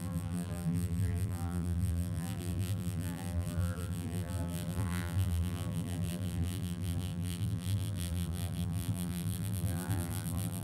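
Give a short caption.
Wooden graphite pencil shading on paper: quick, continuous strokes of lead rubbing across the sheet, over a low steady hum.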